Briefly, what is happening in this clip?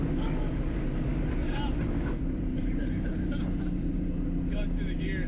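Whipple-supercharged Ford F-150 engine heard from inside the cab, running and revving under hard acceleration.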